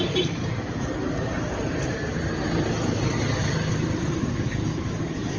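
Motor vehicle engine and road noise running steadily, swelling slightly and easing off as if a vehicle passes. Two short high-pitched squeaks just after the start.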